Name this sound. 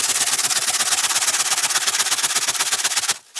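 hand saw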